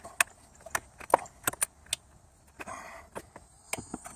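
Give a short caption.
Rubber radiator hose being twisted and pulled off its plastic radiator outlet by hand after its spring clamp has been loosened.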